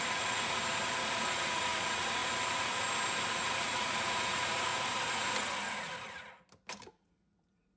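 Electric countertop food processor running steadily as it minces celery, its motor winding down and stopping about five to six seconds in. A couple of short clicks follow.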